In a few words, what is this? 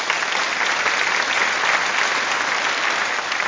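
applause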